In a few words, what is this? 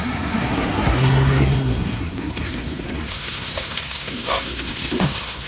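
frying meat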